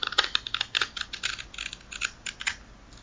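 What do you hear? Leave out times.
Hook knife shaving thin curls from the inside of a wooden spoon bowl: a run of short, crisp scraping strokes with sharp clicks, in clusters with brief pauses.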